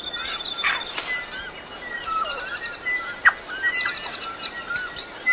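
Tui calling in forest, a varied string of sharp clicks, short whistles, brief held high notes and quick downward-sweeping notes, with other bird calls mixed in.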